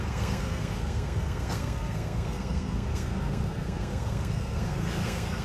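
Steady low rumble of outdoor background noise, with a few faint brief rustles.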